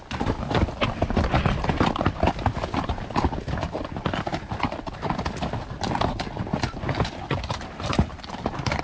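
Horses' hooves clattering on hard trail ground in a quick, irregular run of strikes as the horses climb a steep section.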